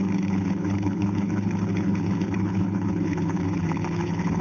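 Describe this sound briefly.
DJI F550 hexacopter's six electric motors and propellers droning steadily, heard from the aircraft itself.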